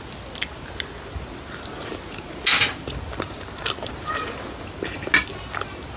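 A person chewing a mouthful of masala macaroni, with faint small clicks and two sharper clicks, one about two and a half seconds in and one about four and a half seconds in.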